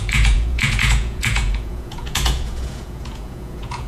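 Typing on a computer keyboard: a quick run of keystrokes in the first second and a half, a couple more about two and a half seconds in, then only faint scattered taps.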